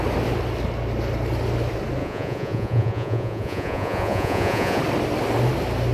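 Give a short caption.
Off-road vehicle's engine running at low speed while driving a muddy track.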